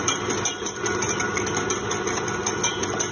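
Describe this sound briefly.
Wire whisk beating eggs and sugar in a stainless-steel bowl, its wires clicking irregularly against the metal, over the steady hum of an electric mixer beating egg whites into meringue.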